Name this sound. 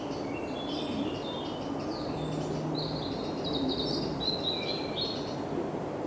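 bird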